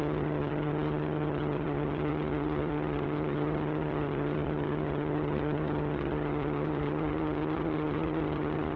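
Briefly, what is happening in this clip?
Lambretta GP scooter's two-stroke single-cylinder engine running at a steady cruise, its note holding nearly level, over a constant rush of road and wind noise.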